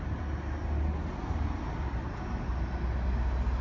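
Steady low rumble of street traffic as a diesel transit coach bus approaches along the road.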